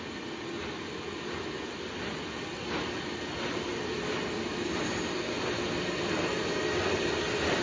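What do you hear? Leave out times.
Freight train of car-transporter wagons, hauled by a Siemens Vectron electric locomotive, rolling slowly into the station and growing steadily louder.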